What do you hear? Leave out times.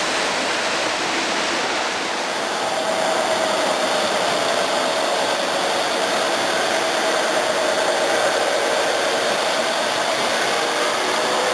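O gauge electric model train running on the layout's track: a steady rushing noise of wheels and motor.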